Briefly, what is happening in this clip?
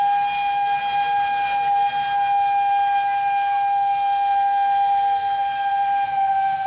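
Steam locomotive whistle sounding one long, steady blast.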